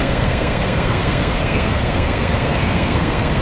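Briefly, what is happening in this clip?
Steady rushing of a waterfall and river water, an even noise that holds unchanged throughout.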